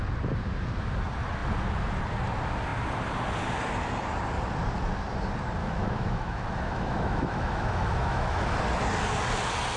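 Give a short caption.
Road traffic: several motor vehicles pass one after another, each swelling and fading, over a steady low rumble.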